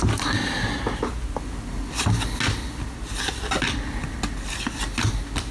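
Trading cards being handled and flipped through one by one in the hands, with quiet scattered clicks and soft rustles of card stock.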